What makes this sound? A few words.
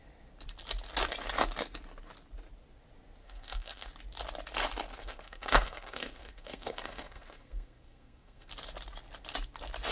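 foil wrapper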